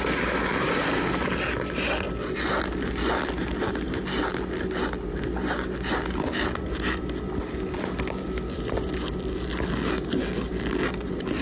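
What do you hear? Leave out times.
Argo cornstarch chunks crushed under fingertips.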